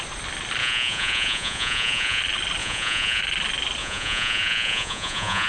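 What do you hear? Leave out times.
Frogs calling at night.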